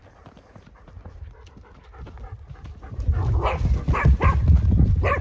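A dog panting close up in a few short, uneven breaths from about two and a half seconds in, over a low rumbling thud of movement.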